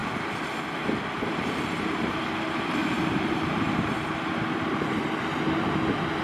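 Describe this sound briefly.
Maxxi Bimo 102L rice combine harvester running while harvesting, its engine and threshing machinery making a steady, continuous mechanical noise.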